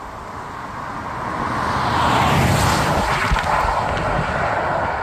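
Volvo EX40 Twin Motor electric SUV driving past, its tyre and wind noise swelling to a peak about two seconds in, then easing off.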